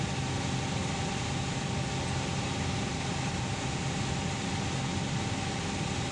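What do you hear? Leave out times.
Piper Saratoga's six-cylinder piston engine and propeller running steadily in cruise flight, heard inside the cabin as a loud drone with a hiss of airflow.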